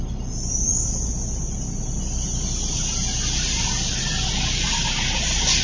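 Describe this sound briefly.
Steady low road and engine rumble heard from inside a moving vehicle's cab.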